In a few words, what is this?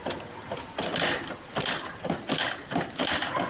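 motorcycle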